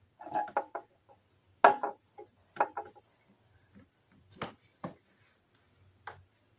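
A string of light, irregular clicks and knocks, about seven in all, the loudest about one and a half seconds in.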